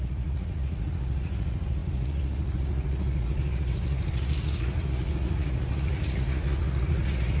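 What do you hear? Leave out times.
BR Class 33 diesel-electric locomotive, its Sulzer eight-cylinder engine running under power with a steady low drone that grows louder as the train approaches.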